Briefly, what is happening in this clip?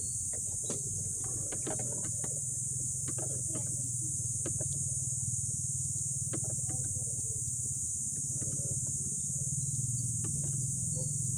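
Steady high-pitched insect chorus throughout, with scattered light clicks and taps from hands and tools working on a motorcycle's front wheel.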